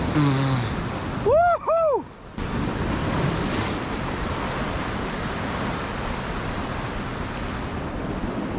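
Sea surf breaking, with wind buffeting the microphone. About one and a half seconds in come two short cries that rise and fall in pitch; after that the surf and wind run on evenly.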